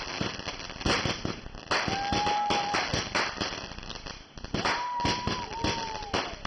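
Vulcan 'Diablo' consumer firework barrage cake firing shot after shot: a fast run of sharp bangs, several a second, with the boom and crackle of the breaks. A whistling tone about a second long sounds once about two seconds in and twice more later.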